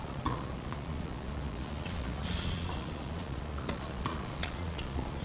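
Tennis ball bounced twice on a hard court ahead of a serve, then a sharp crack of the racket striking the ball on the serve about four seconds in, followed by a few fainter knocks of the ball. A low, steady rumble runs underneath.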